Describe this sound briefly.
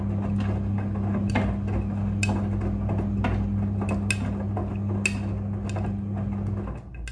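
Midea front-loading washing machine tumbling a wet load of clothes: a steady motor hum with the laundry sloshing in the drum and a few sharp clinks of zippers striking the drum.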